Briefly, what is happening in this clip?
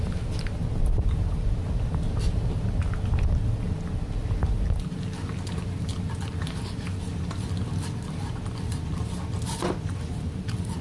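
A dog eating soft wet food from a plastic bowl: steady chewing and lapping.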